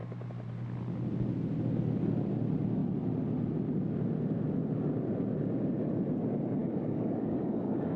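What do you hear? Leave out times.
Large aircraft flying past: a steady engine rush.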